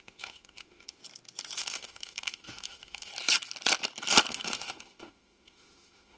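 A trading-card pack wrapper being torn open by hand and crinkling, a quick run of crackles that grows loudest a little past the middle and stops about a second before the end.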